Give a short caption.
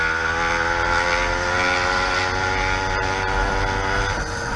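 YD100 two-stroke motorized-bicycle engine fitted with a window piston, running steadily, its pitch rising and falling slowly several times as the throttle is opened and eased off.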